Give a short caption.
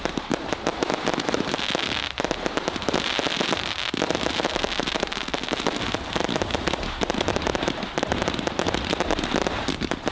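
Dozens of multi-shot aerial sky-shot fireworks going off together: a dense, unbroken barrage of launch thumps and crackling bursts.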